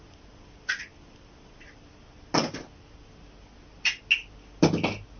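A child's toys knocking and clattering now and then: several short, sharp knocks, the loudest about two and a half seconds in and again a couple of seconds later.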